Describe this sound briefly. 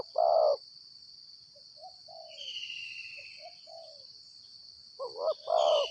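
Spotted doves cooing.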